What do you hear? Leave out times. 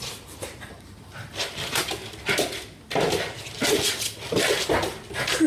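Golden retriever puppy scrambling on a laminate floor and pawing at a mirror: claws click and skitter in quick, irregular flurries.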